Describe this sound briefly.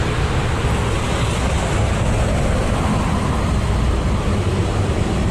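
Steady rushing noise of highway traffic: the tyres and engines of buses and trucks going past on a multi-lane toll road, with wind on the microphone.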